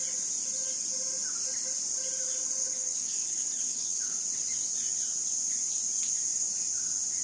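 Steady high-pitched drone of insects, with faint short bird chirps scattered through it.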